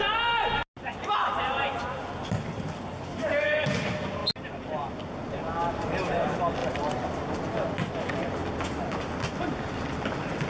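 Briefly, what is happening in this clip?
Footballers' shouts carrying across the pitch in scattered bursts, with the occasional thud of the ball being kicked.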